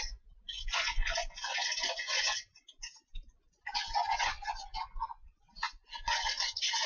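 A person eating a burger close to the microphone: irregular bursts of chewing and rustling noise in four clusters, each a second or two long, with short gaps between.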